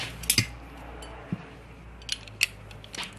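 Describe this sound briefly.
Metal parts being handled on an aluminium transmission case: scattered small clicks, taps and clinks of bolts and tools.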